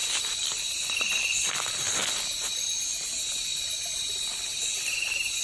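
Steady night chorus of crickets and other insects, several high shrill tones held together. A brief pulsed trill comes twice, about a second in and near the end, and a few sharp clicks fall around two seconds in.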